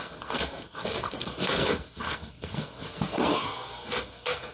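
Long cardboard crossbow box being handled: its flaps scraping and rustling, with a string of knocks and thuds as it is pushed shut and lifted upright, the loudest a little past halfway.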